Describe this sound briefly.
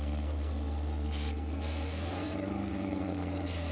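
Motorcycle engine running over a heavy steady low rumble.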